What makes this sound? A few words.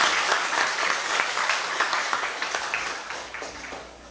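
applause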